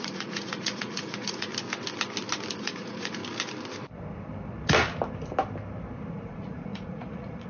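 Plastic Nerf toy blaster being handled and reloaded: a run of quick sharp clicks, about six a second, for roughly four seconds, then one loud sharp snap a little after four and a half seconds in, followed by a couple of lighter clicks.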